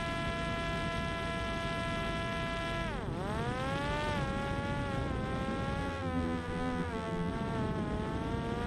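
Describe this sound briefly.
Parrot Disco's electric pusher motor and propeller whining steadily at a high pitch over heavy wind rush, heard from aboard the aircraft.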